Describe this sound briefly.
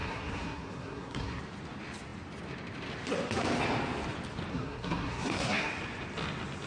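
Padded boxing gloves landing punches during sparring: irregular clusters of dull thuds and slaps.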